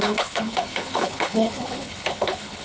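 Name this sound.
frying pan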